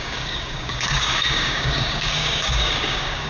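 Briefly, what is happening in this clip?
Badminton rally.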